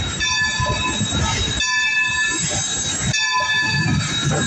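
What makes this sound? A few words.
steam train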